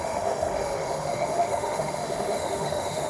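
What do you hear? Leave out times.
Indesit front-loading washing machine's drum spinning, with a high motor whine that falls slowly in pitch over a steady rush as the spin winds down, growing gradually quieter.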